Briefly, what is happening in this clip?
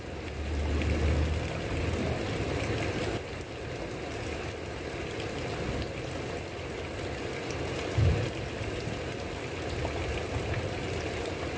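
Steady heavy rain fading in, with low thunder rumbles.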